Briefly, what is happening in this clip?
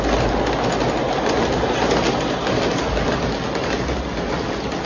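G-scale LGB electric locomotive and passenger cars rolling past on the track: a rumble with rapid clicking of the wheels over the rail joints.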